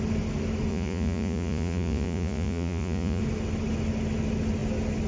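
Engine running steadily: an even low drone with one constant hum tone over it.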